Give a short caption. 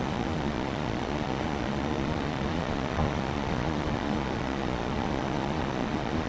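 GE Silverliner IV electric multiple-unit train standing at the platform, its onboard equipment running with a steady, even rumble and hum.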